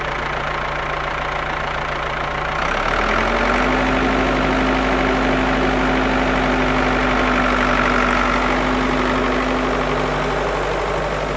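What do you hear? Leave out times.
Toy farm tractor running with a steady engine-like drone.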